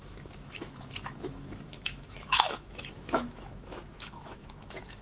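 Close-miked sounds of people eating at a table: chewing and crunchy bites with scattered short clicks, the loudest crunch about two and a half seconds in.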